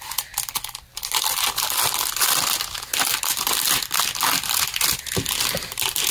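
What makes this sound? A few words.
packaging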